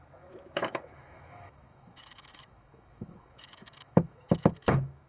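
Hammer striking a metal setting tool to set a fastener in a leather strap: a quick run of about eight sharp metallic taps in the last two seconds, after a couple of lighter clicks of handling about half a second in.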